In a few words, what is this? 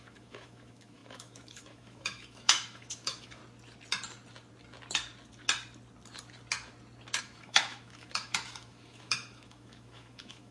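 cutlery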